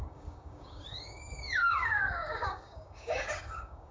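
A young child's long high-pitched squeal that rises in pitch and then slides down, followed by a short second call near the end.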